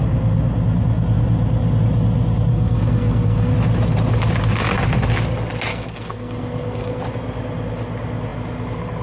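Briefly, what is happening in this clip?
Tracked excavator's diesel engine running steadily under hydraulic load while its tree-shear head works on a trunk, with several sharp cracks of splitting wood.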